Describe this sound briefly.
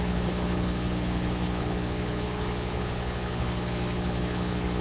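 Steady electrical hum and hiss, the noise floor of a camcorder videotape recording, with nothing else standing out.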